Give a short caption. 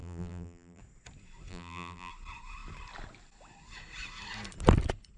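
Spinning rod and reel being handled: a couple of sharp knocks.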